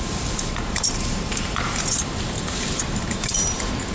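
Thurible being swung, its metal chains and bowl clinking in a few sharp, bright chinks spaced irregularly about a second apart over faint church room tone.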